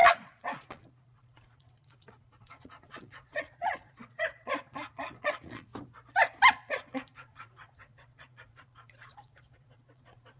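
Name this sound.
dog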